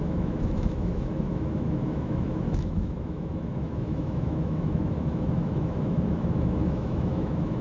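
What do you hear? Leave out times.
Steady low rumble of a car's engine and tyres on the road, heard from inside the cabin while driving.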